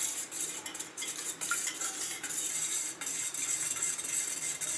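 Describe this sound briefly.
Wire whisk beating curd and water in a stainless steel pot, its wires scraping and clinking against the metal in a steady stream of small irregular clicks as the curd is churned into buttermilk.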